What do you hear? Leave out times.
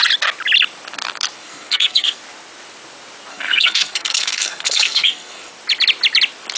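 Budgerigar chirping and warbling in quick bursts of high notes.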